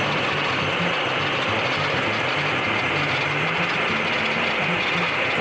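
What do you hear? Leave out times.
Lucas Mill portable swing-blade sawmill running steadily, its engine driving the circular blade through a log as the saw head is pushed along the rails; the engine note wavers slightly under the load of the cut.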